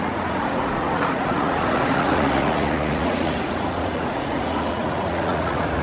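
Steady street traffic noise with a bus's engine running close by, and three short hisses about one and a half, two and a half and four seconds in.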